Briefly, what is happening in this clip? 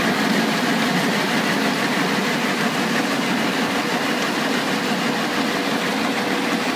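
A 4 m self-propelled compost turner running steadily as it works through a compost windrow.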